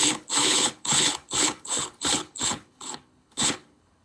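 Milwaukee M12 Surge hydraulic impact driver run in a quick series of short trigger pulses, about three a second, each burst shorter and fainter than the last until they stop near the end. The trigger is being feathered on the lowest setting to seat a small screw in wood without over-torquing or stripping it.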